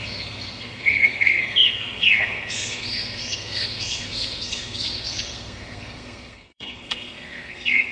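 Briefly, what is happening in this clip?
Small birds chirping and singing outdoors: quick, high repeated notes coming in busy bursts.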